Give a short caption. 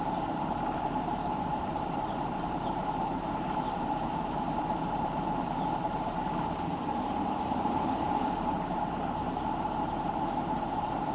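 Steady engine and tyre noise of a car being driven, even throughout with no sudden events.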